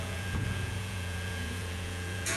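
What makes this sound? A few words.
power tool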